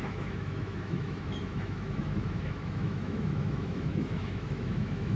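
Steady low rumble of a moving vehicle, heard from inside it while it travels at speed.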